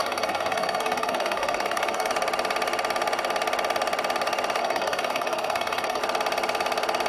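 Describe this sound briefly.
Steady, even running of a small motor-driven machine, a constant mechanical hum.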